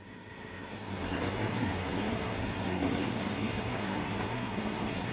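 Freight train passing on a nearby track: a steady rumble of rolling wagons that swells over the first second or so, then holds steady.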